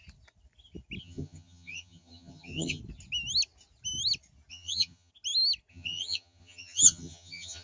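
Young shikra chick giving a run of thin, high food-begging calls as it is hand-fed, about two a second, each sliding up and then dropping, starting about two seconds in. Low knocks and rustles from handling run underneath.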